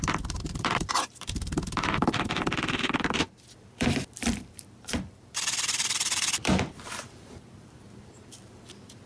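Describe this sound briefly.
Kitchen knife slicing and chopping onion and raw fish on a plastic cutting board: irregular sharp knocks of the blade on the board, with stretches of noisy scraping and cutting.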